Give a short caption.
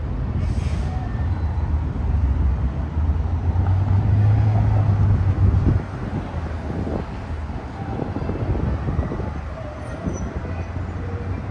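Street traffic noise.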